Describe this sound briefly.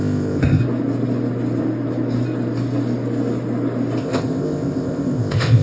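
Microwave oven running with its steady low transformer hum while LED light bulbs inside arc, giving a few sharp crackles.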